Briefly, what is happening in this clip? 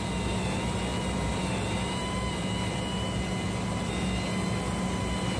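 Electric arc welding on a ship main-engine exhaust valve: a steady, loud hiss of the arc over a constant machine hum.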